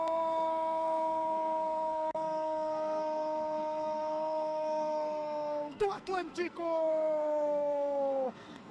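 A Brazilian TV commentator's prolonged shouted goal cry, 'Gooool', held as one loud note for about six seconds that sinks slightly and breaks off. A few quick shouted syllables follow, then a second held shout that drops away near the end.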